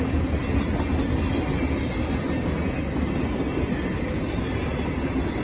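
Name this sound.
train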